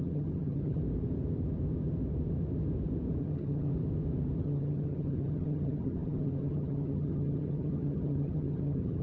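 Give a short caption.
Regional jet airliner heard from inside the cabin: a steady, loud low hum of the engines and airflow that holds even throughout.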